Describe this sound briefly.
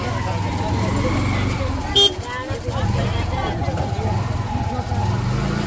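People talking at a market stall over a steady low rumble.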